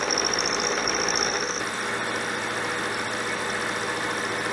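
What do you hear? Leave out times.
Milling machine cutting a dovetail in a steel block with a dovetail cutter, the cut running with a fast, even rattle of the cutter's teeth.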